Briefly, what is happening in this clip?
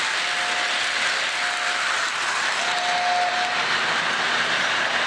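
Electric model steam locomotive and its freight cars running on a toy train layout: a steady rushing and rattling of small wheels and motor on the track.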